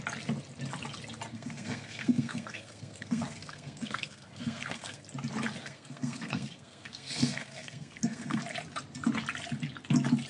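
Hands squeezing and massaging raw chicken wings in a thick, saucy char siu marinade: irregular wet squelching, one squeeze after another.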